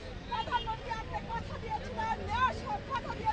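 A woman shouting a repeated protest slogan in a high, strained voice over crowd babble, with a low rumble of traffic underneath.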